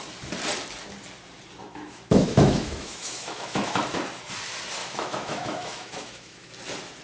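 Styrofoam packing and cardboard box rubbing and scraping, with plastic wrap rustling, as a boxed floor cleaner wedged in its styrofoam is pulled up out of the box. A heavy thump a little under two and a half seconds in, as it comes free.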